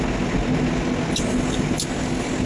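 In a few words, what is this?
traffic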